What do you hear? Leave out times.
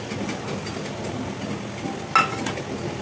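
Medu vadas deep-frying in hot oil in a pan: a faint steady sizzle, broken by a few sharp clicks.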